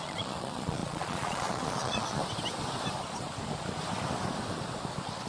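Sea waves washing against a concrete pier, a steady surf noise with wind buffeting the microphone. A few faint, short, high chirps come through now and then.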